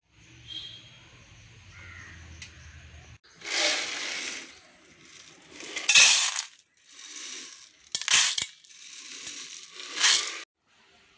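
Dry black-eyed peas (cowpeas) being stirred and rubbed by hand in a stainless steel bowl, rattling and clinking against the metal in about five short bursts.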